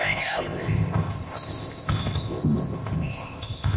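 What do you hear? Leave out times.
Basketball bouncing on a hardwood gym floor during play, with many short sharp strokes, mixed with indistinct shouting voices from spectators and players.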